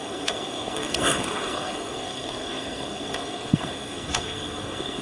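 Two sharp clicks, one about half a second in and a louder one near the end, over a quiet outdoor background with a brief soft rustle a little over a second in.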